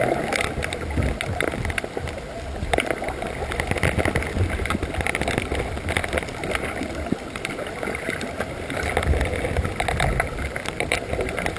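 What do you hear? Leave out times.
Underwater reef ambience heard through a GoPro's waterproof housing: a low, muffled water surge with a steady scatter of sharp clicks and crackles.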